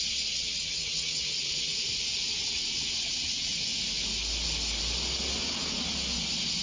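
A steady, even hiss, with a low hum underneath from about four to six and a half seconds in.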